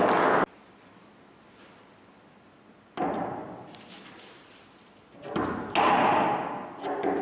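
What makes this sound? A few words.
rolling cylinder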